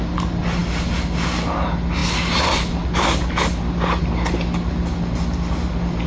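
A person slurping instant cup-ramen noodles from the bowl in several short, noisy bursts, starting about one and a half seconds in, over a steady low hum.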